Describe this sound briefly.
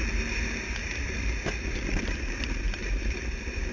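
Wingless sprint car's engine heard from its own onboard camera at speed on a dirt oval, its pitch wavering up and down with the throttle through the turns.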